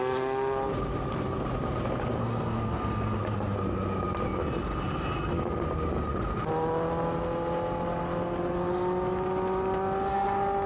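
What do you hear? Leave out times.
Kawasaki Z900's inline-four engine through a full-system aftermarket exhaust, under way.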